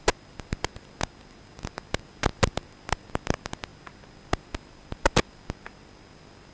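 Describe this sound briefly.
Static from an analog FPV video receiver.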